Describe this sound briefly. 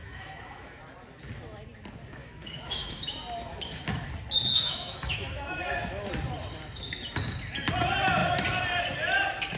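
Basketball bouncing on a hardwood gym floor during play, with players' and spectators' voices echoing through the large hall.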